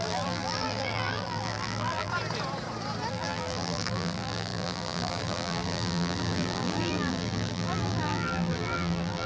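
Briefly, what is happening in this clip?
Helicopter rotor and engine drone from a low-flying helicopter under a crowd's loud chatter.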